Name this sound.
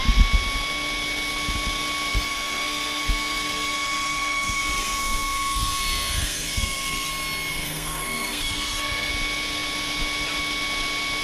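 table saw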